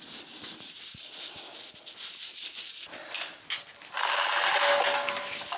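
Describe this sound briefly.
Hand-chain hoist being hauled to lift a heavy cast-iron milling machine knee.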